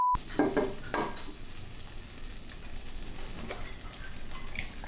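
A short steady test-tone beep right at the start, then an egg sizzling in oil in a frying pan, with a few knocks of the spatula against the pan in the first second or so.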